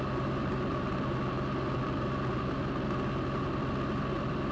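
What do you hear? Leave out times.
Triumph Sprint ST1050's three-cylinder engine running steadily as the motorcycle cruises through a road tunnel.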